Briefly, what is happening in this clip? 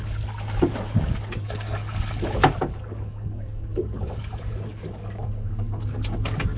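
Sounds aboard a small fishing boat at sea: a steady low hum and water against the hull.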